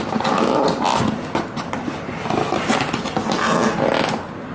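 Hands picking and tearing at a cardboard mailing box: an irregular run of scratchy rips, scrapes and clicks.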